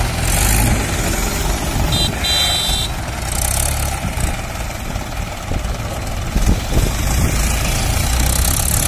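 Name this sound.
tractor engine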